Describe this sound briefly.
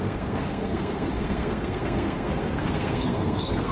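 Hiroden Type 100 tram, a Taisho-style wooden streetcar, running along street track, heard from inside the car: a steady rumble of wheels and running gear.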